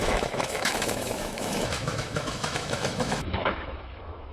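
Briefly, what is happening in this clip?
Skateboard wheels rolling over rough asphalt, with sharp clacks of the board popping and landing.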